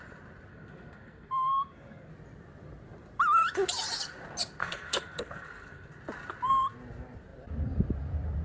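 Baby monkey giving three short, high coo calls a couple of seconds apart, each a quick rising-then-falling note. Between the second and third calls comes a cluster of sharp clicks and clinks from the chain-link fence it is clinging to.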